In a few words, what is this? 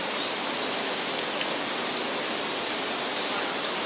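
outdoor ambience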